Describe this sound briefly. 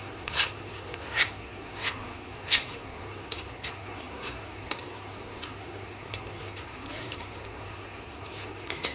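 Metal spoon and fork clinking and scraping against each other and the ceramic pie dish while spreading mashed potato.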